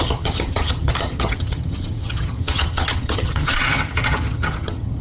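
A deck of cards being shuffled by hand: a run of short soft clicks and card-on-card rustles, louder about two and a half and three and a half seconds in.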